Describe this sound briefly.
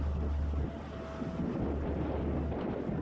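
Wind buffeting the microphone in gusts, over the distant running engine of a small earthmoving machine working the dirt.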